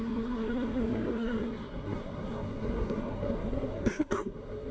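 Bajaj RS200's single-cylinder engine running under way at steady revs, which drop about a second in and hold at a lower, steady note.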